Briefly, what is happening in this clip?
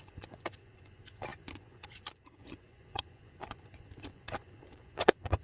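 Irregular metal clinks and light knocks of a wrench and steel parts being handled at a shaper's machine vise while the workpiece setup is changed.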